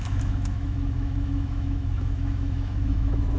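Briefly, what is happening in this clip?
Work truck running during salting: engine rumble under a steady whine.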